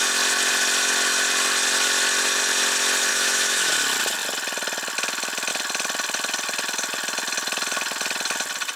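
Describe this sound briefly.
Small gas engine of a portable capstan winch running steadily at speed while its drum hauls a log up onto the trailer by rope.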